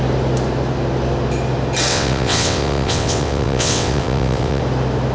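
Stick (MMA) welding arc on a steel pipe joint, run with a 2.5 mm electrode at 110 A: the electrode is struck and the arc flares in several short bursts from about two seconds in, as a tack weld is laid.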